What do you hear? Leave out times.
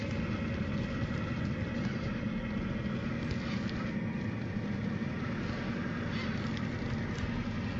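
Traxxas TRX-4 scale RC crawler's stock brushed electric motor and gearbox running steadily as it crawls over dead branches, with scattered clicks and crackles.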